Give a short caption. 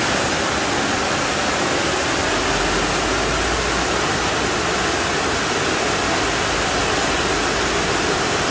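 Shequaga Falls, a tall waterfall cascading down a partly frozen rock face: a steady, unbroken rush of falling water.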